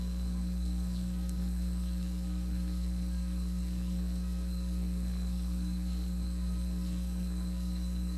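Steady electrical mains hum with a buzz of many overtones and a thin high whine, picked up through a wired handheld microphone: the fault the speaker is chasing and puts down to the microphone cable being too crinkled up.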